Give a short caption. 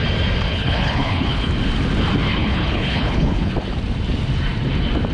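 A C-17 Globemaster III's four turbofan jet engines run loud and steady as the big transport flies low overhead. The tone slowly sweeps and shifts as the aircraft passes.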